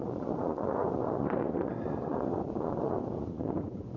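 Steady wind noise on the microphone with water lapping against a kayak hull on choppy water, with one brief sharp sound about a second in.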